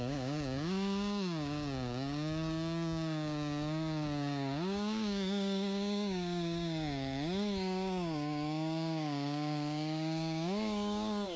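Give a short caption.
Ported Stihl 500i fuel-injected two-stroke chainsaw at full throttle cutting through wood.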